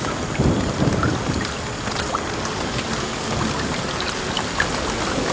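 Rain falling onto a forest pool, with scattered single drops plinking on the water surface and a low, steady rumble underneath.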